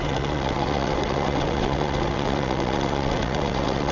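Motorbike engine running at a steady cruising pace while riding, a constant low hum that keeps one pitch throughout.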